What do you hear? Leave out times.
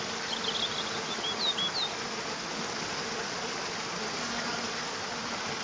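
Large waterfall's loud, steady rush of falling water, full and deep.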